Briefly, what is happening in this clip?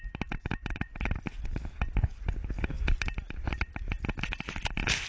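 Rapid, irregular clicking and rattling picked up by a camera on a beagle's harness as the dog walks on a chain leash: the chain and tags knocking against the harness mount, over a low rumble of handling noise.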